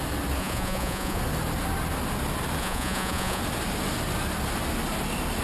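Steady rumble of road traffic, a continuous noise with most of its weight in the low end.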